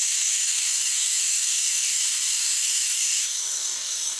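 Pressure cooker whistle venting steam in a loud, steady hiss, easing slightly about three and a half seconds in: the sign that the cooker has reached pressure, one of the whistles counted to time the cooking.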